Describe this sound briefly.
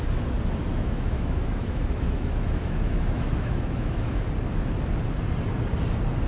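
Wind blowing across the microphone as a steady low rumble, over choppy river water slapping against a pier, with a few faint splashes.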